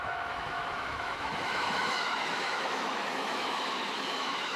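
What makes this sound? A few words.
train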